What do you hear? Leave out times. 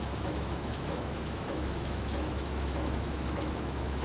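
Steady rain falling on roofs, palm fronds and a paved street, an even hiss with a couple of sharper drop clicks.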